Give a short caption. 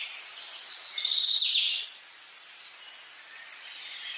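Birds chirping and singing in a garden.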